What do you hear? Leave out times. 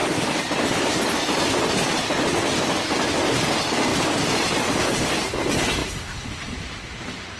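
Electric-hauled freight train passing at speed over jointed rail.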